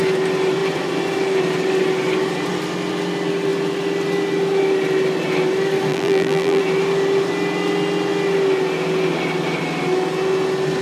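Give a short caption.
Diesel engine of a Caterpillar machine running steadily under load while it pushes snow with a 10-foot snow pusher, heard from inside the cab.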